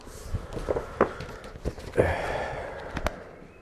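Books and a fanzine being handled on a table: a few light knocks and a longer soft rustle of paper about two seconds in.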